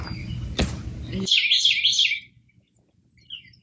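A small songbird chirping, a quick run of about five falling notes about one and a half seconds in, then a few faint chirps. Before it, steady outdoor background with a single sharp knock about a second in.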